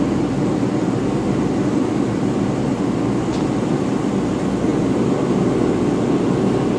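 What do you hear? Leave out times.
Steady low hum and rushing hiss of a reef aquarium's running pumps and water flow.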